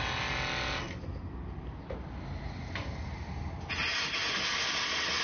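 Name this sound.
steam engine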